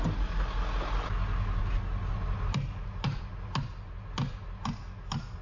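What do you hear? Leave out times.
A 1995 Ford F-350's 7.3-litre turbo-diesel V8 idling, a steady low rumble throughout.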